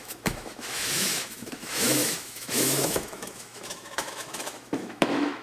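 Cardboard scraping and rubbing as a long boxed bat is slid out of its shipping carton, in several drawn-out scrapes, followed by a few sharp knocks of the box on a wooden table.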